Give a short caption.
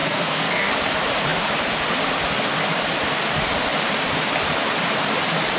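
Shallow mountain stream babbling over a rocky bed: a steady, even rush of running water.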